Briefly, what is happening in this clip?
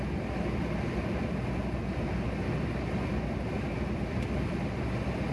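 Steady road noise of a vehicle cruising at motorway speed: an even, low rumble of tyres and engine that holds constant throughout.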